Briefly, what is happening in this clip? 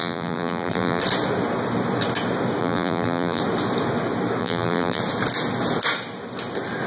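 Plastic bacon package being opened and handled: irregular crinkling and sharp little clicks over a steady background hiss.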